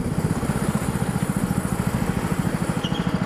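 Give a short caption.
Junior go-kart's small petrol engine running at speed as the kart laps the track, heard loud and close from an onboard camera, with bumps and changes in pitch through the corners.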